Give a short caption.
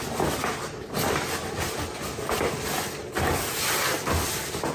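Rustling and soft irregular clicks of large reusable plastic shopping bags being handled and folded on a kitchen counter, with a faint steady hum underneath.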